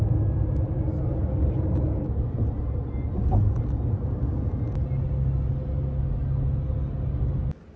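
Steady low road and engine rumble heard from inside a moving passenger van on a highway, cutting off suddenly near the end.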